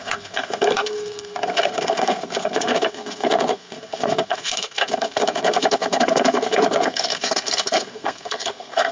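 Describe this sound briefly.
Metal rods and a copper tube clinking and knocking against the holes in a plywood board as they are fitted by hand.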